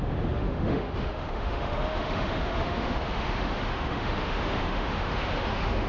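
Loud wind rushing over the camera's microphone under an open tandem parachute canopy. The rush grows stronger about half a second in and falls back near the end.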